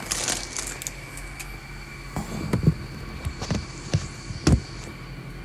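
Phone handling noise: rustling and several dull knocks as the phone is moved and set in place, the loudest about two and a half and four and a half seconds in, over a steady hum with a faint high whine.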